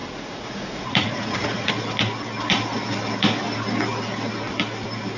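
About seven sharp, irregularly spaced taps on a tablet touchscreen as the drawing is edited, over a steady low hum.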